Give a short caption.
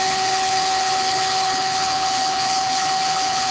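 Ridgid 16-gallon wet/dry shop vacuum switched on.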